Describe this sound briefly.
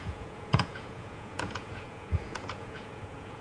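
Keystrokes on a Lenovo laptop keyboard: scattered sharp key taps, a few quick runs of taps with pauses between them.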